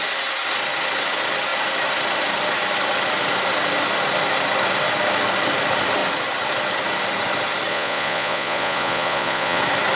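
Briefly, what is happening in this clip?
Milling machine running steadily.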